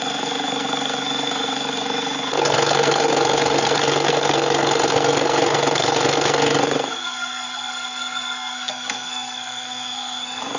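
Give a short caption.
Belt grinder running while a metal bar is pressed against the belt.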